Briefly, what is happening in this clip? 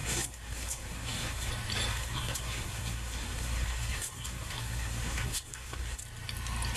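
Metal spoon clinking and scraping against a ceramic mug of soup, with close-up mouth sounds of chewing, over a steady low hum.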